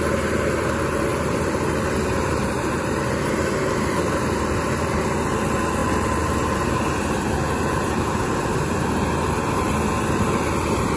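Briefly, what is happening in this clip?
Massey Ferguson 385 tractor's diesel engine running steadily under load while driving a super seeder in the field.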